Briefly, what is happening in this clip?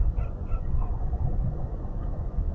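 Dog barking on and off in short scattered barks, heard through a CCTV camera's microphone over its steady low hiss.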